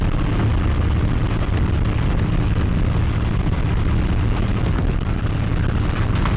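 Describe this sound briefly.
Loud, steady low rumble and hiss from a faulty microphone setup, running with no let-up and no speech over it. A few faint clicks stand out.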